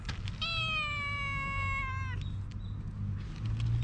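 Calico cat meowing once: a single long meow of under two seconds, starting about half a second in, its pitch sinking slightly toward the end.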